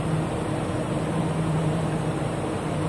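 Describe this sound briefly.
Steady hum inside a stationary metro train carriage with its doors open: the car's ventilation and onboard equipment running. A low humming tone under it fades in and out a few times.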